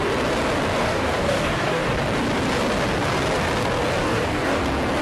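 Jet engine noise from a Blue Angels F/A-18 Hornet in a smoke-trailing climb: a loud, steady rushing noise with a strong mid-low band, recorded near the microphone's limit.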